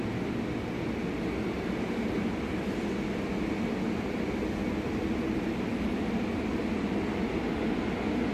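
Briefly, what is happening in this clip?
Subway train pulling out of a station and running past along the platform: steady noise of the wheels on the rails and the traction motors, its cars sliding by one after another.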